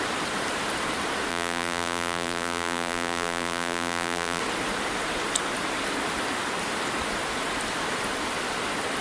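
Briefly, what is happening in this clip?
Shallow river running over a stony bed: a steady rushing and babbling of water close by, with a few faint clicks here and there.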